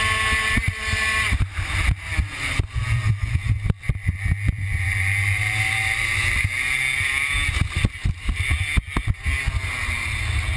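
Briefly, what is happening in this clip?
Two-stroke racing kart engine heard onboard at full racing pace, its revs climbing in long rising whines along the straights and dropping sharply for the corners, several times over.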